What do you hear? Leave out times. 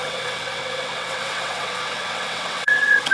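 Electric outboard motor of a homemade solar-powered boat running steadily under way, with wind and water noise.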